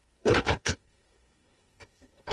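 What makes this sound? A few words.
RAM module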